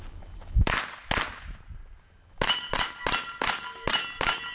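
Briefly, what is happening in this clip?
9mm pistol-caliber carbine fired in four quick pairs of shots with pauses between.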